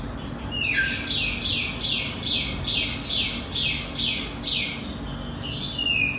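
A bird singing: a run of about ten quick, alike downward-sweeping chirps, two or three a second, then a short, more varied phrase near the end.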